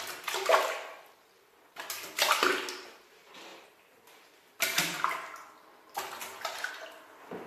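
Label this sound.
splash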